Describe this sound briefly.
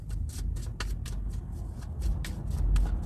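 Tarot deck being shuffled by hand, the cards giving quick, irregular crisp clicks and snaps. A steady low rumble runs underneath.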